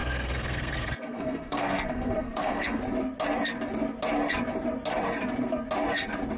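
A tractor engine runs with a fast, even chugging that stops about a second in. Then a miniature hand pump's handle is worked up and down, giving repeated clacks a few times a second.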